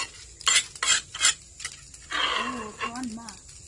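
Metal spoons clinking and scraping against plates and a bowl: several sharp clinks in the first two seconds, then a longer scraping hiss a little past halfway.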